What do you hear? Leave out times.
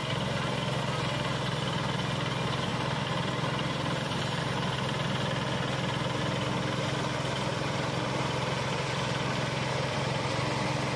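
Kirloskar mini combine harvester running as it cuts and threshes rice, a steady mechanical engine drone. In the latter part it gets a little louder, with a stronger higher-pitched whine.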